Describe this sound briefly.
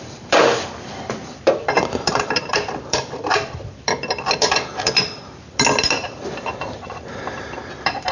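Wrenches and metal parts clinking and clattering in irregular runs of sharp knocks.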